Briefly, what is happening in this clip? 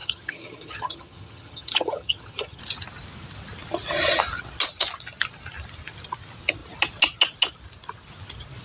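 Small water plips and drips at a flooded eel hole as the fishing line is jiggled in it. They come as scattered short sharp clicks in small clusters of a few at a time, with quiet between.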